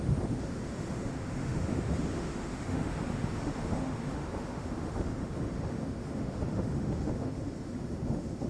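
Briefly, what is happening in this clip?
Wind buffeting a bike-mounted camera's microphone while cycling, over a steady low rumble of the ride and road traffic.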